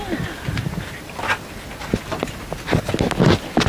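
A short rising-and-falling puppy whine at the start, then a run of sharp knocks and taps that grow denser and loudest near the end.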